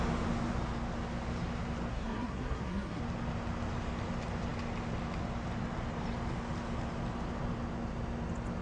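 Steady, loud background rumble with a constant low-pitched hum.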